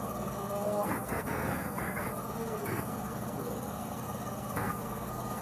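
Steady hum of a running machine motor, with several short clatters and scrapes as a motorcycle cylinder head is handled in a valve seat cutting machine's fixture.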